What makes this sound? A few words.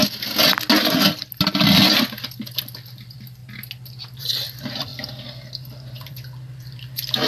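water splashing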